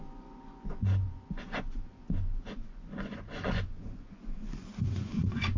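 Fine-tip marker writing on paper in short scratchy strokes, followed by a few soft low thumps near the end.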